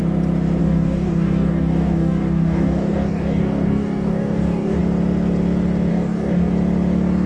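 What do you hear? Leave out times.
Polaris RZR side-by-side's engine running at a steady cruise under way.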